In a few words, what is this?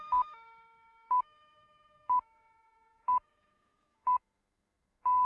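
siren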